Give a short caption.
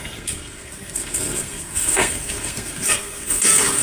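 Steel utensils clinking and knocking as a steel plate is handled and set as a lid over a steel kadhai of chicken curry.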